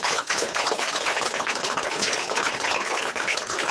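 A small group of people applauding, many hands clapping close by.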